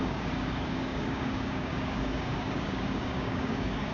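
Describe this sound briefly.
A steady mechanical hum and hiss, like shop ventilation or a running machine, with one constant low tone through it.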